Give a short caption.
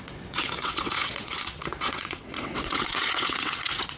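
Foil Panini Revolution trading-card pack being torn open and crinkled between the fingers.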